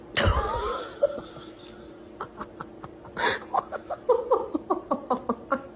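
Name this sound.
laughter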